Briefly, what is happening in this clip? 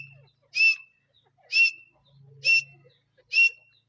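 Grey francolin calling.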